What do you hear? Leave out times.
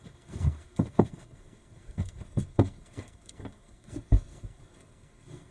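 A string of knocks and thumps as a person climbs into a small homemade wooden camper, hands and feet bumping its painted wood frame, walls and floor.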